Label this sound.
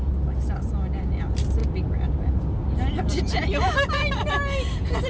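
car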